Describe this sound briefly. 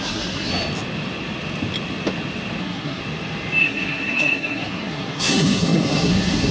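Osaka Metro Series 70 subway train standing at an underground platform: a steady hum from the train and station.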